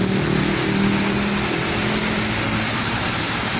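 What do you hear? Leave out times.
Heavy rain pouring onto a wet road, a steady hiss.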